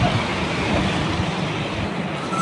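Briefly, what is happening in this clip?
Ride-on miniature railway train running along its track: a steady rumble and rushing noise of the wheels on the rails that grows gradually quieter.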